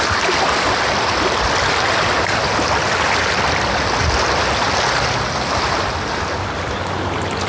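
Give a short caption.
Soft, steady rushing of wind and water at a lakeshore.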